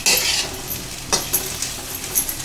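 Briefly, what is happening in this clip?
A metal spatula scrapes and stirs fried taro root pieces around an iron kadai, over a light sizzle of frying.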